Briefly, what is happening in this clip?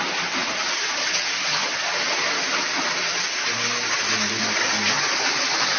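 Water from a small waterfall, about four metres high, falling onto rock and splashing: a steady rushing hiss.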